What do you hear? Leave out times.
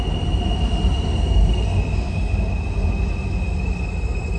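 Kawasaki R160 subway train running past the platform.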